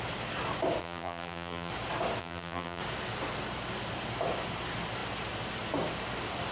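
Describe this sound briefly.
A metal spoon stirring rice in a pot, knocking and scraping against the pot's sides in a few irregular strikes.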